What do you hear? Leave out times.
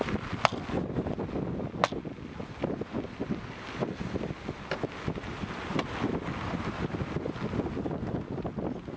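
Wind buffeting the microphone over the rumble of a car driving on a snowy road.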